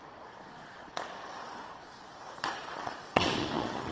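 Ice hockey play at the net: four sharp clacks of sticks and puck. The loudest comes a little over three seconds in and is followed by a short scraping hiss of skates on the ice.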